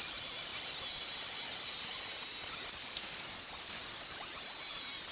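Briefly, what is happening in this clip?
Angle grinder running against a rusty steel truck leaf spring: a steady high hiss of the abrasive disc on steel with a faint wavering whine underneath.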